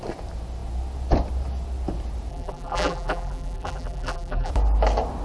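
A few sharp clicks and knocks from a hand tool and plastic fasteners being worked along the top of a Mini Cooper S front bumper, over a low steady rumble.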